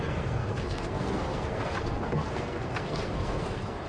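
Water splashing and rushing around a canoe being paddled against incoming waves, with wind noise on the microphone and a brief knock a little over halfway through.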